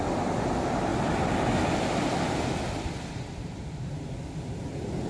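Heavy sea surf breaking and washing up a sandy beach: a rushing wash that is louder for the first three seconds, then eases off and swells slightly again near the end.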